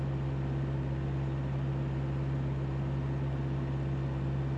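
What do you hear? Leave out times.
A 35-horsepower TYM compact loader tractor's diesel engine running steadily at an even pitch as the tractor drives along in medium range on its hydrostatic transmission.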